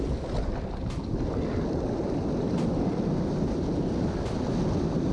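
Shallow surf washing and churning around a wader's legs, loud and close, with wind buffeting the microphone and a few sharp ticks of spray.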